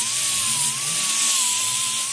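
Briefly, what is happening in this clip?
Handheld angle grinder with an abrasive disc grinding the steel teeth of a crane's swing pinion gear. A harsh grinding hiss runs over the motor's whine, which sags each time the disc bites and recovers, in several passes with short let-ups. A few light knocks come before the grinder starts.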